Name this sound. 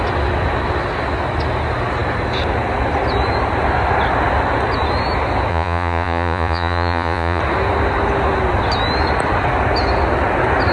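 birds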